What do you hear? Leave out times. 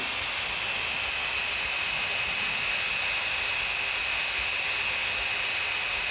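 Gigabyte Aero 15X v8 laptop's cooling fans running at full speed: a steady, quiet hiss of air with a thin high whine.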